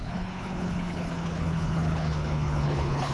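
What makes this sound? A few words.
truck engine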